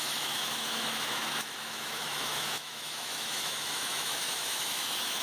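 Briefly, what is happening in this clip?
Heavy rainstorm: a steady, dense hiss of rain pouring onto the road and pavement.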